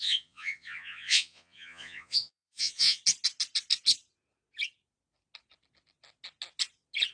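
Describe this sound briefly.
Pet budgerigar chattering and warbling in a busy stream of quick chirps and squeaks.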